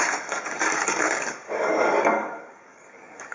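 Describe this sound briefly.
Knife sawing through a layered sandwich on a plastic cutting board.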